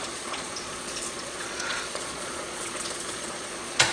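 Battered zucchini rounds deep-frying in canola oil at about 325 °F in a cast iron pot: a steady sizzle with fine crackling. A single sharp click near the end.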